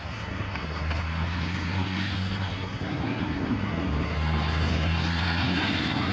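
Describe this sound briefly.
Road traffic with heavy trucks passing, a low rumble that swells and fades.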